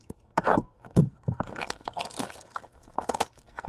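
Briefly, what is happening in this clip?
Cardboard trading-card box packaging being torn open and handled by hand.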